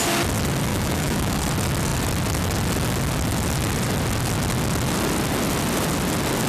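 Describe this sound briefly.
Mi-8 helicopter in flight heard from inside the cabin: loud, steady twin-turboshaft and rotor noise.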